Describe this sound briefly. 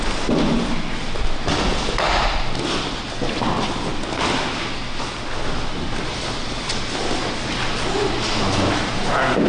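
Two grapplers rolling on tatami mats: irregular thuds as bodies and limbs hit the mat, with voices talking in the background.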